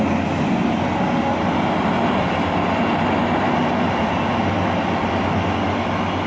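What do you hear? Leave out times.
Hydraulic crawler excavator (Komatsu PC210) running, with loud clattering and banging of large rocks as the bucket scoops boulders and drops them into a steel dump-truck bed.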